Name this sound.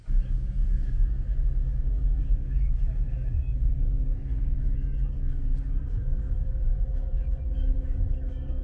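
vehicle engine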